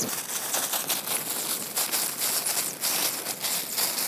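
Irregular soft crinkling and rustling of a disposable plastic glove as hands press minced meat and eggplant onto a metal skewer.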